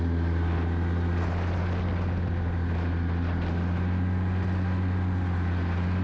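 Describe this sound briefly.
Arctic Cat 1100 Turbo snowmobile's turbocharged three-cylinder four-stroke engine running at steady trail speed.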